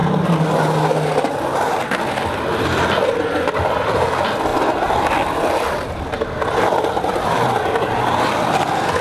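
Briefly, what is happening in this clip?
Skateboard wheels rolling and carving around a concrete bowl: a continuous rough rolling roar that swells and fades with the rider's speed, with a few sharp clacks of the board.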